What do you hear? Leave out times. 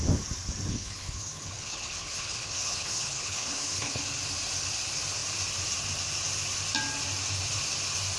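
Chicken pieces and prawns sizzling in oil in a wok, the sizzle growing louder as the pan heats, while a spatula stirs them.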